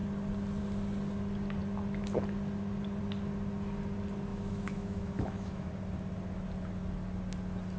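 Steady low electrical-sounding hum with a few faint clicks.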